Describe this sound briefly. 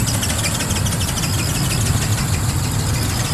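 Open-field ambience.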